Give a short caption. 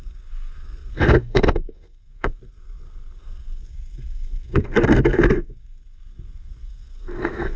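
River water heard through a submerged camera: a steady low rumble with irregular bursts of rushing, sloshing noise and a few sharp knocks.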